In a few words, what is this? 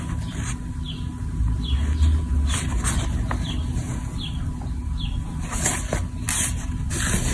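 embroidery thread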